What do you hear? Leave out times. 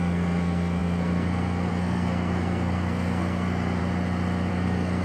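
Diesel engine of a hook-lift garbage truck running steadily while its hydraulics tilt a large roll-off container up to dump it.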